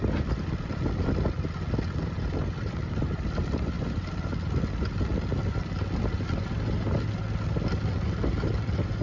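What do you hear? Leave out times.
Heavy diesel engines of a JCB backhoe and Tata 2518 tipper trucks running with a steady low hum.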